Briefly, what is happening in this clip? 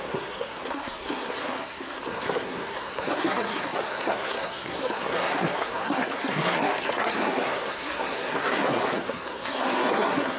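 Small waves lapping on a lakeshore.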